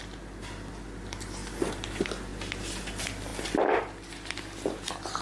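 French bulldog puppy chewing a carrot: scattered soft crunches and clicks over a steady low hum, with one louder bite about three and a half seconds in.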